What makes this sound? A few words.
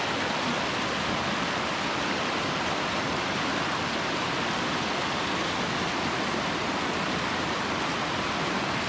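stream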